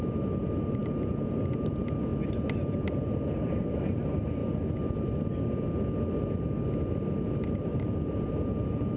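Steady cabin noise inside a Bombardier CRJ700 regional jet in flight: a low, even roar of airflow and its rear-mounted turbofan engines, with a thin steady whine running through it.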